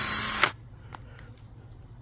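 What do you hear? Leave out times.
DeWalt drill backing wood screws out of a mounting bracket, running in three short bursts.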